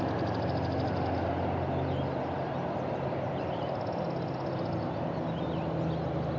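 Outdoor background sound: a steady hiss and a low, even hum, with a few faint high chirps and two short, rapid high trills.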